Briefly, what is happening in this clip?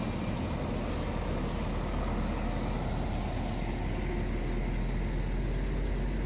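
Bus diesel engine running with a steady low rumble.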